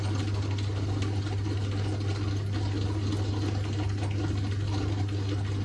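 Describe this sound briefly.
Aquarium filter running: a steady low hum with moving water.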